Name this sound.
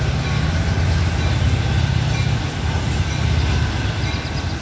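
train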